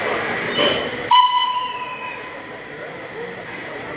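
Steam whistle of the narrow-gauge steam locomotive 'Plettenberg' giving one short blast of about a second, starting abruptly, over a steady hiss of steam.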